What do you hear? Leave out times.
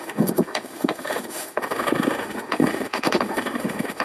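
A bar of blue polishing compound rubbed back and forth along the narrow strips of a sharpening strop.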